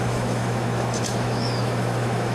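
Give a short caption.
Light clicks and rustles of hands handling parts inside an open desktop PC case, a few scattered small taps, over a steady low hum.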